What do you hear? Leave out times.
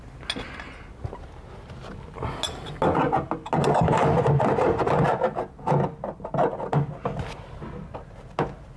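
Steel seat-belt mounting plate and bolts being fitted by hand inside a van's rear body pillar: repeated metal clinks, taps and scraping, in several spells with quieter gaps between.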